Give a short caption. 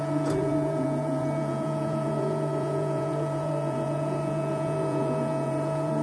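Mazak Variaxis i-600 machining centre spindle spinning with a steady whine.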